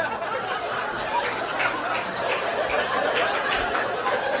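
Audience laughing steadily.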